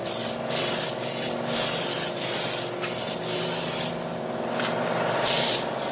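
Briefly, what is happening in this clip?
Polyurea spray gun hissing as coating is sprayed, in long spells broken by several short pauses when the trigger is let go, with a steady hum underneath.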